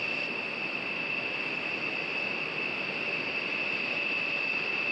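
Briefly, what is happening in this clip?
Rockwell B-1B Lancer's General Electric F101 turbofan engines running at taxi power.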